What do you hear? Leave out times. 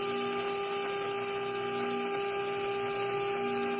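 CNC router spindle turning a 3 mm carbide endmill at about 12,000 RPM, milling half-inch polycarbonate: a steady whine with a strong high hiss from the cut.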